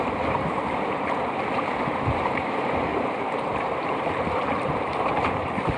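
Whitewater rapids rushing steadily around a canoe, with a few faint clicks over the water noise.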